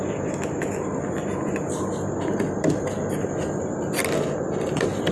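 A few light clicks and taps from hands handling the car door's plastic window trim, three sharper ones in the second half, over a steady background hiss with a faint high steady whine.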